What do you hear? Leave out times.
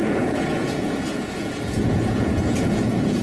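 Thunder rumbling over steady rain.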